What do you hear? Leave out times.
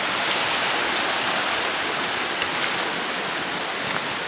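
Steady rushing outdoor noise, easing off slightly.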